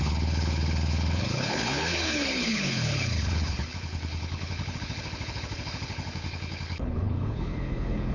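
A loud motorcycle engine revving, with a sweep in pitch about one and a half seconds in. After a cut about six and a half seconds in, a Kawasaki Ninja 300's parallel-twin engine runs steadily under way, its pitch rising briefly just after the cut.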